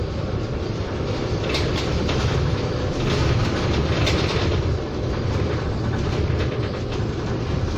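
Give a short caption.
Cabin noise inside a moving Proterra BE40 battery-electric bus: a steady low road and tyre rumble with occasional short rattles.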